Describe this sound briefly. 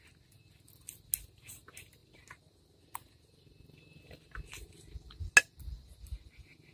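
Metal ladle clinking and scraping against an aluminium pot as thick kheer is spooned out: scattered faint clicks and taps.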